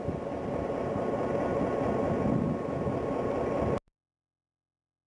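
Southern Pacific EMD GP9 diesel-electric locomotive running steadily, a dense engine rumble with a faint steady whine over it. The sound cuts off suddenly about three and a half seconds in.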